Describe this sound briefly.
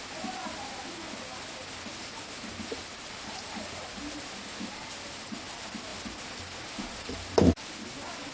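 Small parts being handled on a workbench.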